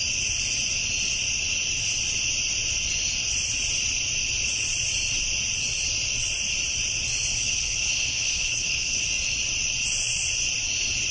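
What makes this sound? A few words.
insects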